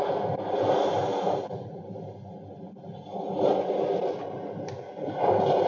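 A man's slow breathing close to the microphone: soft, noisy breaths that swell and fade three times, with a quieter gap in the middle.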